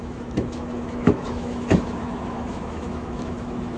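A steady low hum with three sharp knocks about two-thirds of a second apart near the start; the last two knocks are the loudest.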